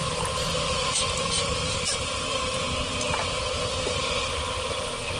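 Hands working honeycomb out of a bee nest in a wall cavity: a few sharp clicks and knocks, the loudest about two seconds in, over a steady hiss.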